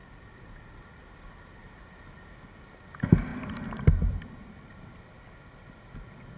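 Scuba diver's regulator underwater: a burst of exhaled bubbles lasting about a second, a little over two and a half seconds in, over a faint steady hiss.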